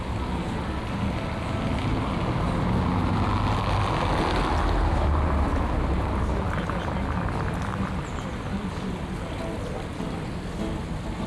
Leuschnerdamm - street sounds, radio
sounds from the nearby garden, people listening sports radio in front of house
Berlin, Germany, 22 August